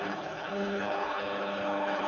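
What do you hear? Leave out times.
Long-wave reception through a portable Eltra radio cassette recorder's small speaker, with heavy interference: steady droning hum and whistling tones.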